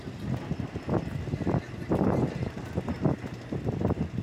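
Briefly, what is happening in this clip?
People's voices talking over a steady low background hum.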